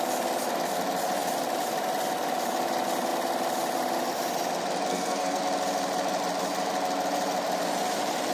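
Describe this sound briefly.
Truck crane's engine running steadily at a constant speed.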